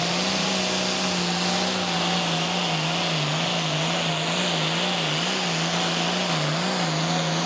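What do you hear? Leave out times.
Turbocharged International pulling tractor's 466-cubic-inch diesel running at full throttle under load as it pulls the sled, its note wavering.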